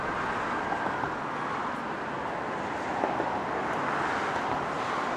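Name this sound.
traffic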